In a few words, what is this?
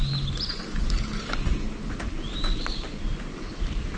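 bird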